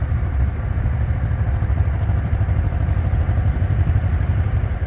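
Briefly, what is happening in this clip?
Diesel engine of an Ursus tractor running with a deep, steady low rumble as it pulls a loaded trailer.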